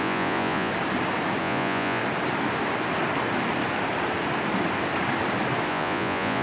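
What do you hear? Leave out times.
Fast-flowing, swollen river rushing past the bank: a steady, unchanging sound of running water.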